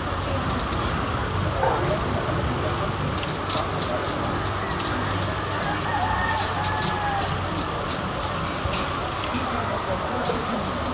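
Light, sharp clicks and snips of bonsai wire and wire cutters being handled while branches of a ficus are wired, scattered irregularly, over a steady high insect hiss; a bird calls faintly around the middle.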